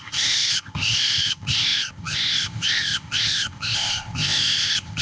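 A small monkey screaming over and over in rapid shrill calls, about two a second, with no let-up.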